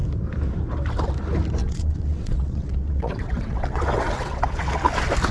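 Water splashing and sloshing beside a boat as a hooked flathead is drawn up and netted, busier from about three seconds in, over a steady low wind rumble on the microphone.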